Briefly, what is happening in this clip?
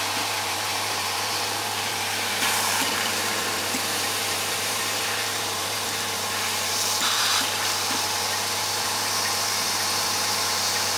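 Automatic laser marking line running.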